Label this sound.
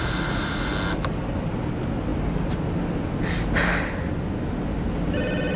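doorbell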